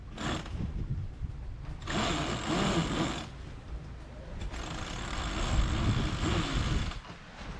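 Spinnaker being hoisted on a sailboat: halyard and rigging running through blocks in three bursts, over a steady low rumble of wind on the microphone.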